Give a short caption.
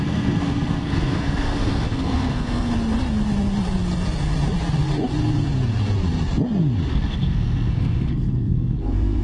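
Sport motorcycle engine at very high speed under heavy wind rush.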